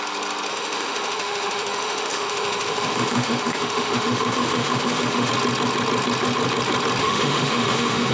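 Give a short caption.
Small milling machine running with an end mill cutting a flat into a metal collet-chuck body held in a vise: a steady motor hum under a rapid, rough cutting chatter.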